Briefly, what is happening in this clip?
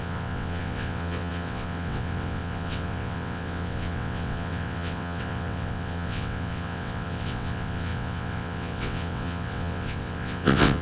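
Steady mechanical hum made of several even tones.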